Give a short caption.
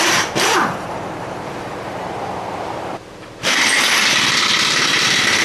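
Pneumatic impact wrench (air gun) on a skid steer's wheel lug nuts.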